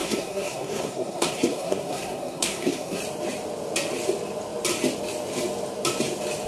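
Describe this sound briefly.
Beaten eggs sizzling in hot oil in a metal wok.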